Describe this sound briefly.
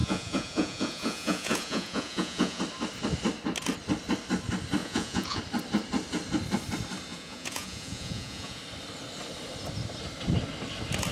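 GWR 2800 class 2-8-0 steam locomotive No. 2807 pulling away with its train: a run of exhaust beats that quicken as it gathers speed, over a steady hiss of steam.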